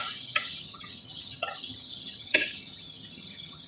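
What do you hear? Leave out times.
Wooden spoon stirring chicken in a nonstick frying pan: irregular light taps and knocks against the pan.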